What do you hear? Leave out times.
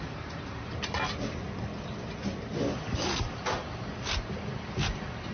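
Chinese cleaver julienning ginger on a plastic cutting board.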